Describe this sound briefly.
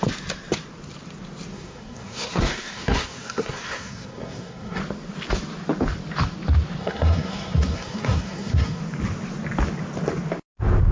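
Footsteps of a hiker coming down a steep, rocky forest trail.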